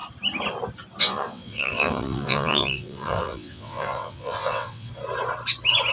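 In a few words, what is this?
bulbul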